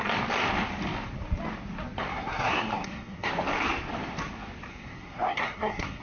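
Inline skate wheels rolling and rasping over rough concrete, in three glides of about a second each.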